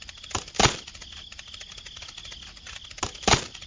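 Two knocks about two and a half seconds apart, each a sharp click followed by a heavier hit, as a tool strikes the model bridge's support posts and knocks one down. They sit over a steady fast ticking with a thin high tone.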